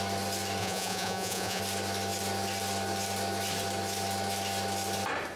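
Milking parlour machinery running: a steady hum from the milking machine's vacuum system with faint, regular ticking from the pulsators. A single sharp knock about five seconds in.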